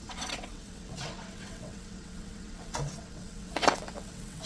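A steel slotted spoon tapping and scraping as fried ivy gourd snack pieces are dropped onto a paper-towel-lined plate: about five short clicks, the loudest just before four seconds in, over a steady low hum.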